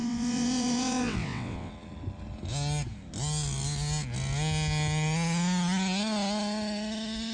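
Two-stroke petrol engine of a Rovan Baja 5B 1/5-scale RC buggy running. It holds a steady high note, drops sharply about one and a half seconds in, then picks up again and climbs back to hold a high note near the end.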